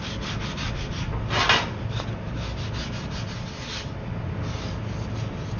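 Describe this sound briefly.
Hand scraping and rubbing on metal workshop parts, with frequent short strokes over a low hum.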